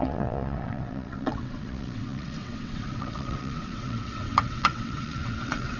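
Steady low rumble of pond water, with a few faint short clicks and a faint high tone in the second half.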